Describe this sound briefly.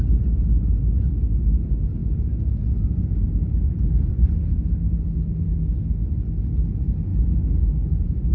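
Airliner cabin noise during landing, a Boeing 737 heard from a window seat by the engine.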